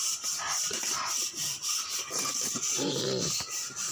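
Water splashing and sloshing in a plastic tub as a toddler moves about in it, with small rubbing and knocking noises. A short voice-like sound, about half a second long, comes about three seconds in.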